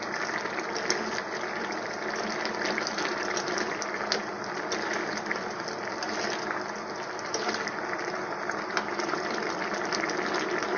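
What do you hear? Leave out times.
Chicken curry with a little water simmering in a pan: steady bubbling with many small pops and crackles.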